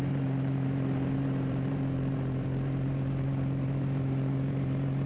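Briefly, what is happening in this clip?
Aerobatic biplane's piston engine and propeller running at steady high power, heard from inside the cockpit with airflow noise, the drone holding an even pitch and level throughout.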